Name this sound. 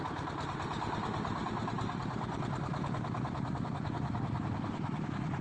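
engine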